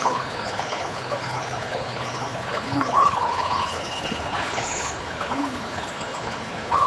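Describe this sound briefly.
Zebra doves (perkutut) calling.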